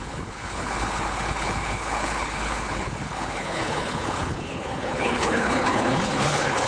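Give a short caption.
Cummins diesel in a roll-off truck running steadily while its hydraulics lower the roll-off hoist.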